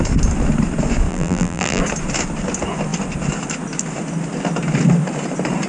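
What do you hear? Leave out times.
Knocks, clicks and rustles of a golden retriever moving with a harness-mounted GoPro: paw steps and the camera mount bumping and clinking as the dog clambers over the playground equipment.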